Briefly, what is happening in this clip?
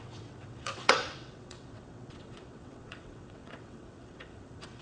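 Metal parts and hand tools clinking and knocking at irregular intervals as go-kart parts are fitted by hand.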